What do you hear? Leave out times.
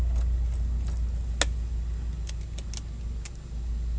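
Steady low rumble inside a Honda S2000's cabin, with a dozen or so sharp clicks scattered through as buttons on the dash head unit are pressed.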